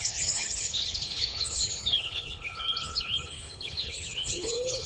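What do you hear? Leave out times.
A countryside dawn chorus of many small birds chirping and singing over one another, with a steady low rumble underneath.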